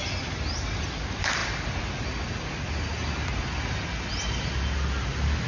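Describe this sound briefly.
Outdoor ambience of a city park.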